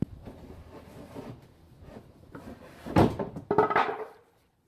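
Handling knocks: a sharp knock as a phone is set down on a concrete floor, then rustling. About three seconds in come louder clunks and scraping at the plastic collection bucket of a homemade dust cyclone as it is worked free.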